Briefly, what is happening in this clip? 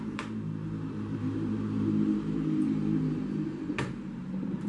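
A cut-glass bowl lid being handled, giving about half a dozen separate sharp glass clinks, over a low steady background hum.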